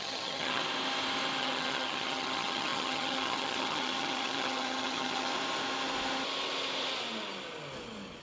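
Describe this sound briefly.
Electric mixer grinder blending rambutan flesh, sugar and milk into a milkshake. A few clicks.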